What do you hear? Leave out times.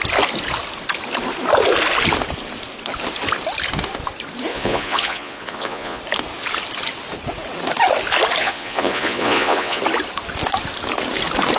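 Kayak paddle strokes.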